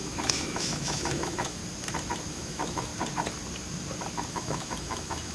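Barely audible, irregular light ticks and scratches of a small paintbrush being rubbed over a wetted plastic model part, lifting the paint off a hairspray layer to make chips.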